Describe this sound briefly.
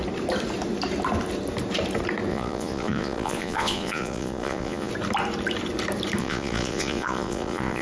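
Metal spoon stirring a thick mix of canned cream soups and water in a plastic bowl: irregular wet squelches and light clicks of the spoon against the bowl.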